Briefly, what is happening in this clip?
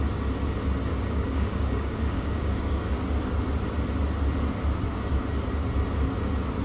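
Steady low hum of background noise.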